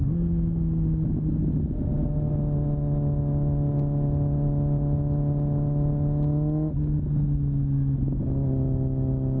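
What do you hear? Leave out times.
Kawasaki Z900 inline-four through a LeoVince LV10 slip-on exhaust, with a deep, bassy note, heard from the rider's seat. The engine pulls up in pitch in a series of short runs, the note dropping back at each gear change.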